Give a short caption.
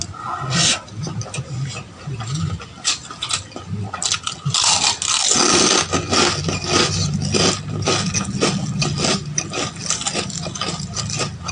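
Close-miked eating of rajma and rice by hand: a steady run of wet mouth clicks and chewing, with crunching.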